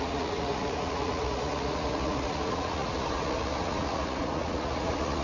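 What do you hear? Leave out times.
Metro train running: the steady rumble and hiss of the moving car with a steady hum, growing slightly louder.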